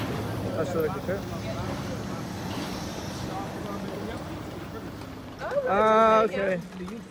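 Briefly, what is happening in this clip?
Street traffic with a heavy truck's engine running.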